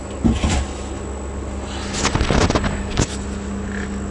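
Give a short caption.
Handling noise from a turntable's plastic dust cover being lifted off and put aside: scattered knocks, clicks and rustles.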